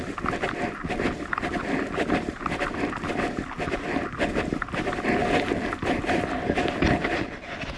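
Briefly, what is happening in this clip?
Footsteps on wet asphalt.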